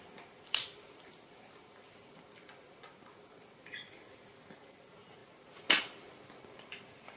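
Two sharp clicks about five seconds apart, with a few faint ticks between them.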